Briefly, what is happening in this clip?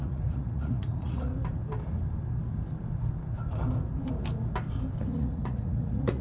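Refrigerant gauge manifold and hoses being handled and connected to an air conditioner's service ports: scattered light metallic clicks and clinks of the brass fittings, over a steady low hum.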